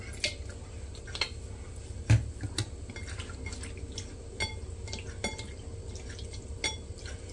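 Apple cider vinegar dripping from a bottle onto raw fish in a bowl, then a hand working the fish in the vinegar: faint scattered wet drips and clicks, with one louder bump about two seconds in.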